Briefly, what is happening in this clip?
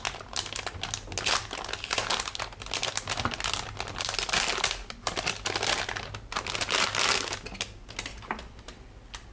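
Anti-static shielding bag crinkling and rustling as it is handled and opened.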